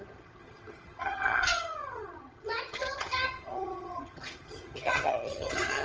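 A young child's whiny vocal cries: one long, high wail falling in pitch a little over a second in, then shorter cries and babble.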